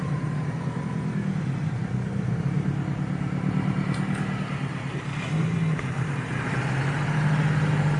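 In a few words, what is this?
car engine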